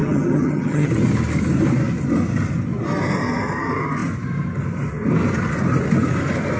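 Flying-creature film soundtrack: growls over a dense, steady rush of low sound.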